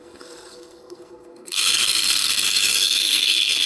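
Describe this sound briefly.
Mains-powered chattering relay buzzing: its contacts keep breaking its own coil current, so the armature rattles rapidly and the sparking contacts throw EFT/burst-type noise onto the mains wiring.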